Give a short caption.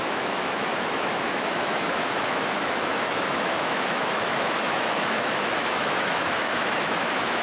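Waterfall rushing, a steady roar of falling water that slowly grows louder.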